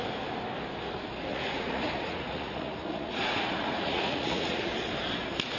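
Ice hockey play on a rink: skates scraping and carving on the ice over a steady rink hiss, with one sharp clack of stick or puck a little before the end as play reaches the net.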